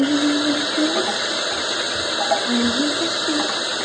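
Bathroom sink faucet turned on, water running steadily into the basin. It starts suddenly right at the beginning and keeps an even rushing hiss throughout.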